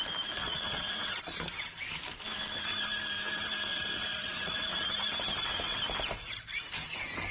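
FMS FCX18 K10 RC crawler's electric drivetrain whining steadily at a high pitch as the truck crawls on a steep rock face. The whine stops about six seconds in and comes back near the end with a wavering pitch.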